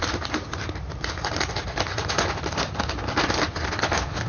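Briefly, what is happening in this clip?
Plastic courier mailer bag crinkling and crackling as it is handled and cut open with scissors, in irregular bursts of snips and rustles.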